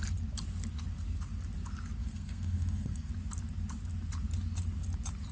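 A Shiba Inu eating soft cake out of a bowl: licking and chewing with many quick, irregular clicks, over a steady low hum.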